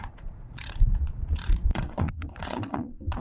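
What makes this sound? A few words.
ratchet wrench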